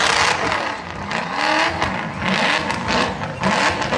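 Supercharged LS V8 of a Holden Commodore burnout car revving up and down in quick, repeated rises and falls. The hiss of tyre squeal dies away about half a second in.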